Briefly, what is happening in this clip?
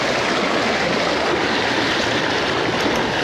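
Waves washing steadily against jetty rocks, a constant hiss of surf.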